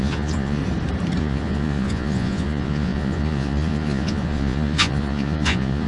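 Steady low hum of a car idling, heard inside the cabin, with a few light clicks of a plastic fork against a takeout bowl, two of them a little after four and a half seconds in.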